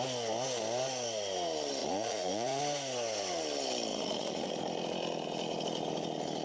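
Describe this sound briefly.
Small two-stroke chainsaw revved up and down again and again in clusters, with steady-running stretches between, while cutting brush and saplings.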